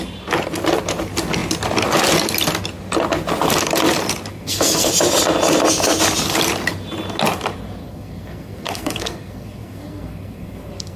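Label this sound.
slate pencils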